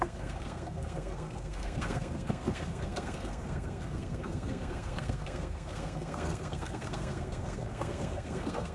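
Water splashing and trickling along the hull of a small open sailing boat under way in a chop, a steady wash with a low rumble underneath and scattered small clicks.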